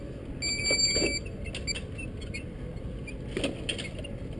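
Electric mobility shopping cart's warning beeper giving a short high beep, then a longer one about half a second in, followed by scattered clicks and rattles from the cart as it moves.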